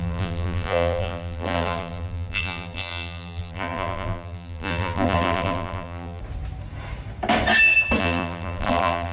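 Irregular metallic clinks and scrapes from metal objects being handled, several ringing briefly; the loudest cluster comes about seven seconds in, over a low steady hum.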